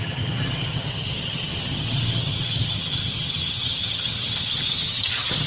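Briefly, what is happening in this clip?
Potassium permanganate and glycerin reacting: a steady hiss as the pile heats.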